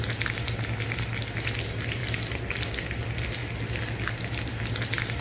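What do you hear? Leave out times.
Hot chicken pot pie, just out of the oven, sizzling and crackling steadily in its ceramic baking dish over a low steady hum.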